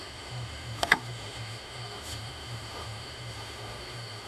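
Steady high, two-toned chirring of night insects, over a low steady hum. A single sharp click about a second in.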